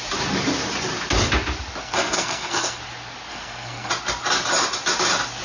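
Kitchenware being handled: a sharp knock about a second in, then two spells of light clattering and clicking.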